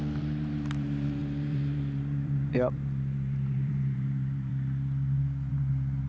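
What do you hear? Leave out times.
Steady low drone of an aircraft overhead.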